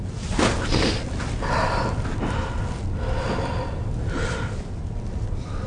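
A person's quiet breathing and sighs, slow soft swells every second or so, with a single click about half a second in.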